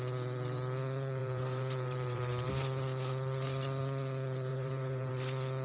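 A swarm of giant honeybees buzzing in a steady, unbroken drone close around the microphone: the bees are chasing the person who is retreating from their nest.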